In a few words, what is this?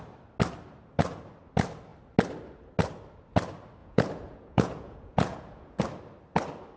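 knock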